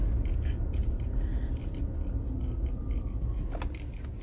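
Low, steady rumble of a car heard from inside the cabin, with irregular light clicks and taps over it.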